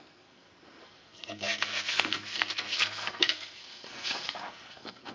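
Handling noise: a cluster of sharp knocks and rubbing scrapes on wood and paper, loudest from about one and a half to three and a half seconds in, with a couple of shorter bursts after.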